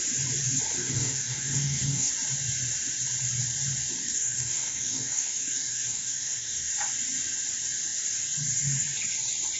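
Sliced onions frying in ghee in a pot, a steady, quiet sizzle.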